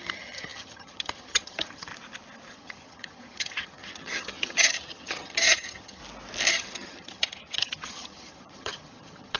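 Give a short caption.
Craft knife blade scraping and clicking through thick board on a cutting mat, with the rustle and taps of the board being handled and pressed.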